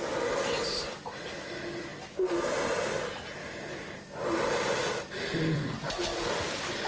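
A woman in labour breathing heavily through a contraction: about five long, loud breaths in and out, some carrying a brief hum of voice.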